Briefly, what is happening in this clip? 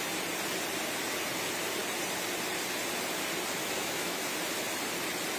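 Rain falling steadily: an even, unbroken hiss with no single drops or other sounds standing out.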